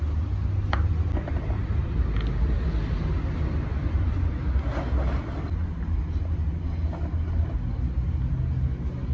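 A steady low rumble of background noise, with a few light clicks of a spoon and food being set on a bamboo serving board.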